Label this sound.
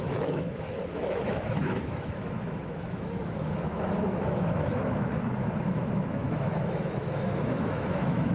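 jet engine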